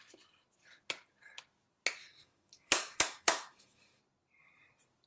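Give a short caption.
Hands clapping and slapping together during sign language: a run of sharp claps and smacks.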